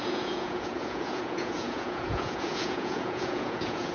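Steady background hum and hiss of room noise, with one steady low tone throughout and a brief low bump about two seconds in.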